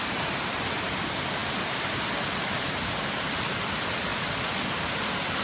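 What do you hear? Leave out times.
River water rushing over rocks and small cascades: a steady, even rush with no breaks.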